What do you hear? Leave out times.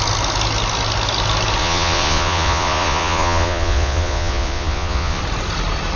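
Engines of a line of tractors running as they drive past one after another, a steady low engine sound throughout.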